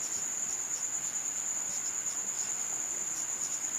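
A cricket trilling steadily at a high pitch, with faint short scratches of a marker writing on a whiteboard.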